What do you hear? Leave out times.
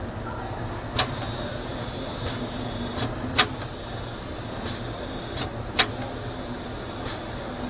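JY-2025 automatic lathe with cross-drilling attachment and dividing device running its cycle.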